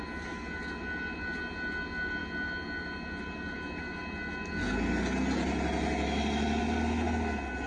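Railroad crossing warning bell ringing steadily while the crossing gates rise. About four and a half seconds in, a pickup truck drives across the tracks and its engine becomes the loudest sound for about three seconds, then fades.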